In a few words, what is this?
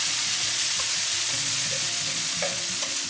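frying pan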